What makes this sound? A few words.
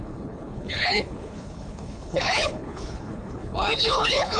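children's cries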